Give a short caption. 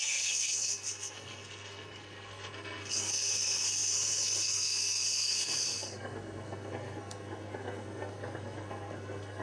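Small metalworking lathe running with a steady motor hum while the cutting tool turns a brass part.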